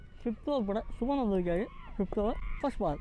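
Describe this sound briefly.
Speech only.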